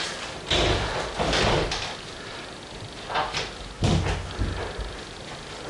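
Glass shower-cubicle door shutting with a sharp knock about a second in, then softer knocks and rustles and a second sharp knock against the door about four seconds in.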